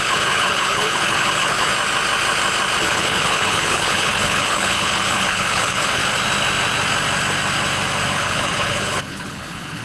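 Dump truck engine running steadily at idle, then stopping abruptly near the end.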